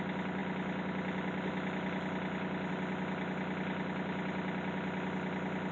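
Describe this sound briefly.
A steady, unchanging mechanical drone like an idling engine or running motor, with no knocks or clatter standing out.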